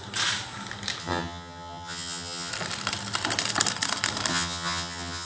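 Thick sago milk pudding (sabudana kheer) sliding out of a tilted metal pot into a ceramic bowl, a faint wet crackling that thickens from about one and a half seconds in. There are a couple of brief scrapes of the pot near the start.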